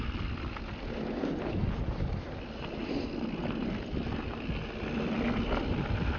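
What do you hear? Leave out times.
Mondraker Foxy mountain bike descending a dirt and gravel trail at speed: wind buffeting the microphone over the rumble of the tyres on the dirt, with scattered clicks and rattles from the bike over bumps.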